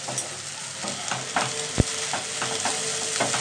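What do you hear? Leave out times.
Egg noodles sizzling as they are stir-fried in a hot nonstick pan, with a spatula scraping through them and knocking against the pan at irregular moments over a steady hiss of frying.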